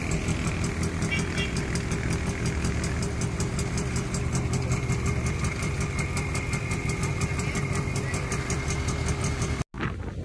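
Motor vehicle engines running steadily at close range, with a low hum and a wavering drone. About nine and a half seconds in, the sound cuts off abruptly and is replaced by heavy rain.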